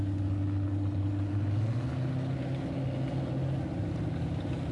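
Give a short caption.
572 cubic-inch big-block Chevy V8 of a mud truck running hard under load.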